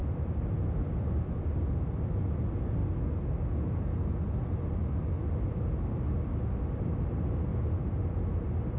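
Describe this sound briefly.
Steady cabin noise of an Airbus A320 in flight, heard from a window seat over the wing: a deep, even rumble of the engines and rushing air.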